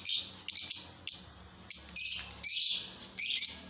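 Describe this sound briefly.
Blue Fischer's lovebirds chirping.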